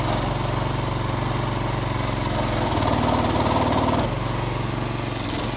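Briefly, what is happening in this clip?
Single-cylinder 6.5-horsepower petrol engine of a homemade mini excavator running steadily while driving a car power-steering hydraulic pump as the boom, bucket and swing are worked.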